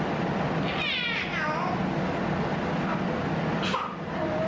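A young child's high-pitched squeal about a second in, falling in pitch, then a short sharp cry near the end followed by a brief held note, over a steady background hiss.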